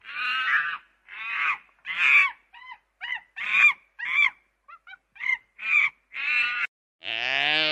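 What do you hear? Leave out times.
A goose honking over and over in short runs of calls.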